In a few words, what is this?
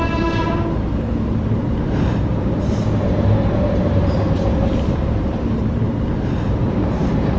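train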